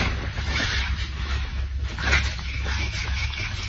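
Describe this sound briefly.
Rustling and small clicks of fishing tackle and clothing being handled close up, with scattered sharp taps, over a steady low hum.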